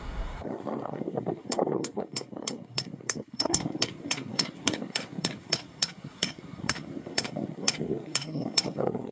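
A tent peg being driven into the ground with a peg hammer: a long run of steady, evenly spaced blows, about three a second, each with a short ringing note.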